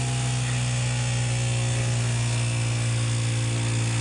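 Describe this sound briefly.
A compressed-air-powered Motorynka moped prototype's motor running.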